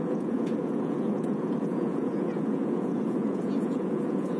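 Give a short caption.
Airbus A320-family airliner cabin noise during the climb after take-off: a steady, loud, low rush of jet engines and airflow that does not change.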